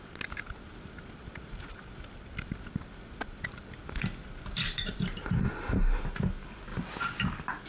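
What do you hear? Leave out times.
Small clicks, taps and scrapes of tools against a smart plug's plastic case and circuit board as the board is desoldered and worked loose.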